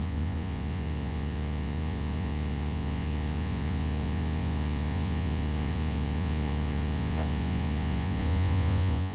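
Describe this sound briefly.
Haulotte HA12PX boom lift's engine running at raised speed while the boom is worked.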